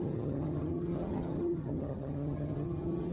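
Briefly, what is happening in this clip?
Lamborghini Aventador's V12 engine accelerating hard, heard from inside the cabin.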